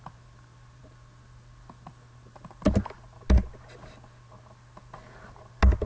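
A few sharp clicks from a computer keyboard and mouse: one about two and a half seconds in, a louder one just after, and a quick cluster near the end, over a faint steady low hum.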